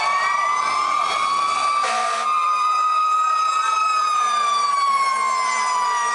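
Several fire truck sirens wailing at once, their overlapping pitches slowly rising and falling as the trucks pass. A short hissing burst comes about two seconds in.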